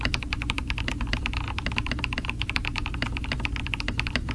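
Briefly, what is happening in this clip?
Continuous, rapid typing on a Rama Works Kara mechanical keyboard with KTT Peach linear switches and C3 stabilizers, both lubed with Krytox 205g0, and PBT keycaps, built with no case dampener: a dense, steady stream of keystroke clacks. Viewers found the sound a little hollow.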